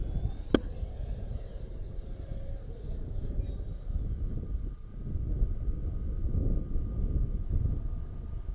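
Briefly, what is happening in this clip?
Twin 64 mm electric ducted fans of an Arrows F-15 model jet whining in flight.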